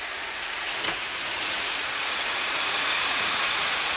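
Lionel O-gauge model trains running around the layout: a steady whirring rattle of wheels on track that builds slightly, with a faint click about a second in.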